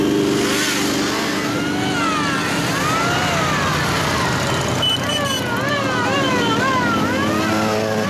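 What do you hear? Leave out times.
Motorcycles riding past one after another in a procession, their engines running over steady crowd chatter.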